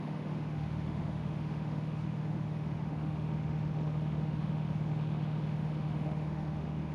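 A narrowboat's diesel engine running steadily under way, a constant low hum.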